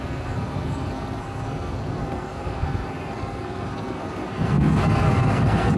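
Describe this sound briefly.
Wind rumbling on the microphone over a faint steady high hum.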